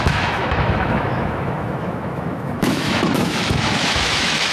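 Aerial firework shells bursting in a display finale: a sharp bang about a quarter second in, then three more bangs in quick succession about three seconds in, with the display's noise continuing between them.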